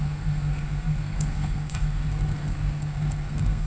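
Steady low background hum, with two light computer mouse clicks about a second and a half and two seconds in.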